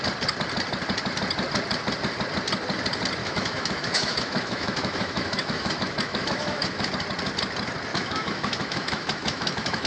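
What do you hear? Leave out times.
Small vintage single-cylinder stationary engines, among them a hopper-cooled Lister, running steadily with a fast, even knocking beat.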